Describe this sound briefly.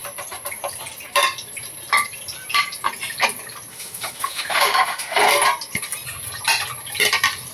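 Calamansi halves squeezed by hand, the juice dripping and splashing into a small ceramic dish, with scattered light clicks and knocks of fruit and seeds against the dishes.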